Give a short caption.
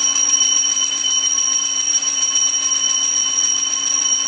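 A bell ringing continuously at a steady level, starting suddenly a moment in, with several high ringing tones held throughout.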